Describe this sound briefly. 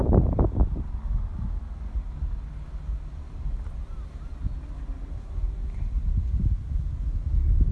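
Wind buffeting the microphone.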